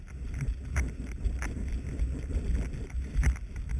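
Wind buffeting a knee-mounted action camera's microphone during a ski descent, over the hiss and scrape of skis running on snow, with a few sharp knocks scattered through.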